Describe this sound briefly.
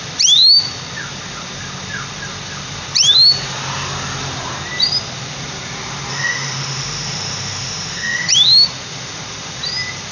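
Domestic canary giving sparse, sharp 'cuit' call chirps.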